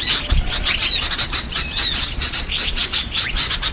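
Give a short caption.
A dense, noisy chorus of many small songbirds chirping and twittering at once, with sooty-headed bulbul calls in the mix: a lure recording for trapping small birds.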